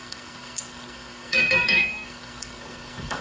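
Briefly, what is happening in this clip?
Metal garlic press clinking.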